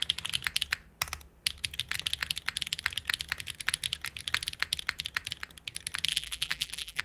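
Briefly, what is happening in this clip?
Continuous fast typing on a TGR Unikorn 2.2 custom mechanical keyboard with lubed Tungsten long-pole linear switches, an O-ring-mounted aluminium plate and GMK keycaps: a dense run of keystroke clacks.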